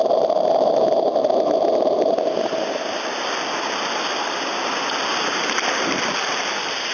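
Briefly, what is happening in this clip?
Sea water rushing and churning around kayaks in breaking surf, a loud, steady wash.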